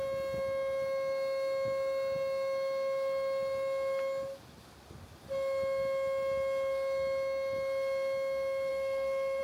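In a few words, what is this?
boat horn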